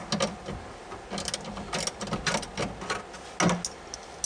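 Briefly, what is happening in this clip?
Hand ratchet clicking in short, irregular spurts as small screws are backed out of the truck's dash trim, mixed with sharper clacks of the tool against the hardware.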